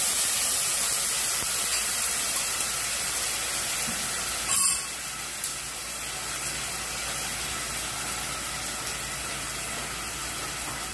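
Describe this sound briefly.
Blended tomato sizzling in hot ghee in a saucepan: a steady hiss that slowly dies down.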